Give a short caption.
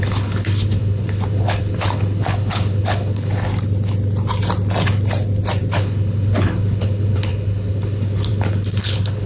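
Soft coloured clay pressed out of a flexing plastic mold tray and squished by hand.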